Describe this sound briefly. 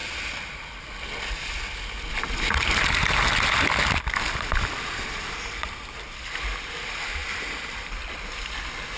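Water rushing and sloshing against a surfboard, heard through a GoPro's waterproof housing.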